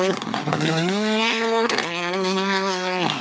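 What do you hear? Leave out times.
Ford Fiesta rally car's turbocharged four-cylinder revving hard and shifting through the gears as it slides on gravel.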